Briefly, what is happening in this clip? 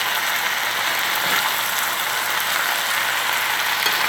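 Hash of spinach, potatoes and sausage sizzling steadily in a skillet as the greens cook down.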